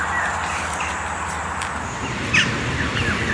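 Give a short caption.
Countryside ambience: scattered short bird chirps over a steady low background noise.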